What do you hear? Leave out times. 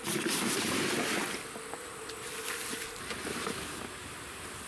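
Fabric hull of an inflatable boat rustling and flapping as it is unrolled and spread out on grass.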